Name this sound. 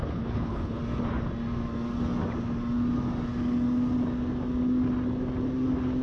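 moped engine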